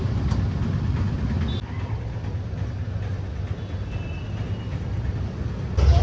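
Street traffic noise: a steady rumble of vehicles, growing louder near the end.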